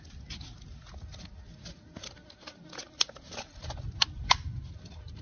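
Irregular sharp clicks and taps, a few of them much louder than the rest about two and a half and four seconds in, over a low rumble.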